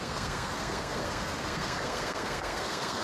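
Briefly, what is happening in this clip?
Small sea waves washing onto a sandy beach in slow surges, with wind rumbling on the microphone.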